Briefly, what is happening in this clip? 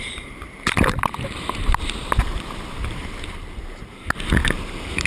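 Breaking surf and whitewater splashing and sloshing over an action camera mounted on a surfboard, in irregular bursts with crackling water on the housing. Deeper, muffled surges come as the camera is swamped by foam.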